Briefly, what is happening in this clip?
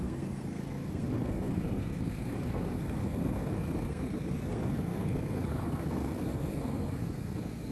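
Motorcycle engine running steadily under way, with wind and road noise rushing over the microphone.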